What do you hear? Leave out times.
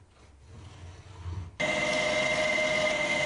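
A few light wooden taps and knocks as a small wooden box is handled on a workbench.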